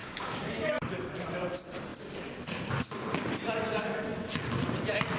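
Indoor basketball game: sneakers squeak again and again on the court floor, the ball bounces, and players' voices call out around them.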